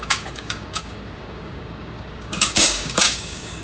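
A staple gun fires with one sharp snap about three-quarters of the way through, driving a staple through fleece fabric into the ottoman frame. A smaller click follows it, and a few faint clicks of handling come before it.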